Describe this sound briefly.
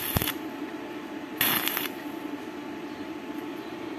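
Stick (arc) welding.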